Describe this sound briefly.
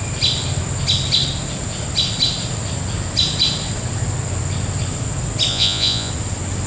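Forest ambience.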